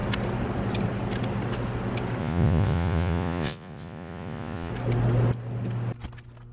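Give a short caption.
Steel case bolts, a spouted oil can and a ratchet clinking and clicking against the aluminium Subaru EJ25 engine block as the block-half bolts are oiled and fitted.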